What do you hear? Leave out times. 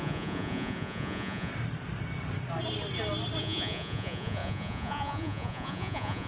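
Steady street traffic noise, a constant low engine rumble, with people talking in the background and a couple of sharp clicks.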